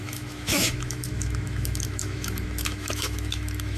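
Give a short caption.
Foil blister pack of tablets and a plastic bag being handled: light crinkling and clicking throughout.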